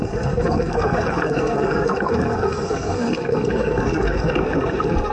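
Water heard underwater: a steady rush with constant fine crackling.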